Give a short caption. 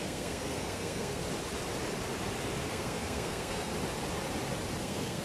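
Steady rush of a waterfall and a stream running over rocks.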